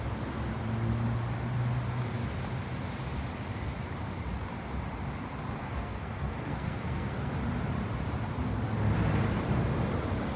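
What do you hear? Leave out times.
Car engine running low and steady as the car rolls slowly forward, its hum swelling briefly a couple of times.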